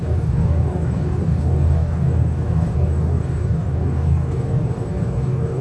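Airliner cabin noise heard from a window seat: the jet engines run steadily under a deep, even rumble as the plane rolls along the ground, with a few faint steady tones above it.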